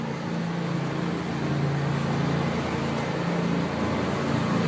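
Small motorized kiddie train running along pavement: a steady motor hum with wheel and road noise, getting slightly louder toward the end.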